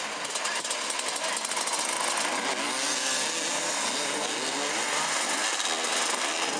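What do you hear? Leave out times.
Several motoball motorcycles revving up and down at once, their engine notes rising and falling over one another.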